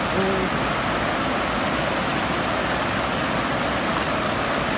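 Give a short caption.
River water pouring over a low weir: a steady, even rush of water.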